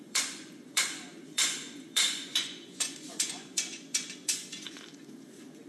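Hand hammer striking red-hot steel on a blacksmith's anvil: about ten sharp, ringing blows that quicken as they go, then a pause of nearly two seconds near the end. A steady low hum runs underneath.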